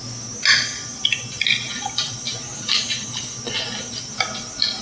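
Metal spoon clicking lightly against a glass measuring cup and bowl while spooning thawed tart cherries out of their juice: a dozen or so scattered clicks, the loudest about half a second in.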